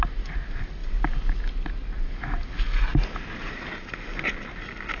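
Handling noise from a GoPro camera in its case: scattered knocks and rubbing, with one loud thump about three seconds in, over a steady low rumble.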